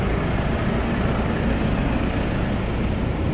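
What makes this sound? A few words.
traffic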